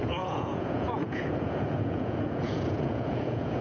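Rushing air buffeting the microphone as the jumper falls and swings on the canyon swing rope, a steady low rush. Faint short cries come through it in the first second or so.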